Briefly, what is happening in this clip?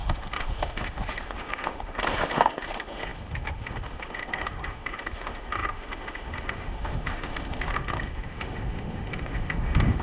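Downhill mountain bike descending a rocky dirt trail: tyres crunching over rocks, with the chain and bike rattling and sharp clicks and knocks from the hits.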